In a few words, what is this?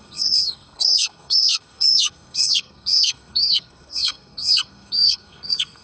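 chick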